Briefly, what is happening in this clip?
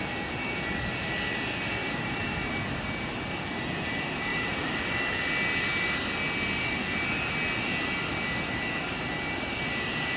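McDonnell Douglas MD-80's rear-mounted Pratt & Whitney JT8D turbofans running at taxi power.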